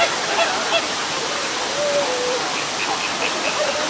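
Flamingos calling: a few short goose-like honks over a steady rushing noise, with a run of quick high chirps starting near the end.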